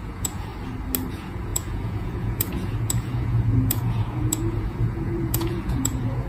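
Computer mouse clicking: faint, sharp clicks at irregular intervals of about half a second, over a low steady hum.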